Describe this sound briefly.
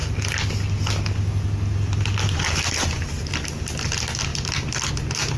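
Plastic wet-wipes pack crinkling and crackling in irregular bursts as a toddler handles it and pulls wipes out through its flap, over the steady low hum of an electric fan.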